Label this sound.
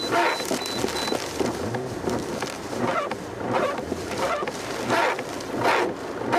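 windshield wiper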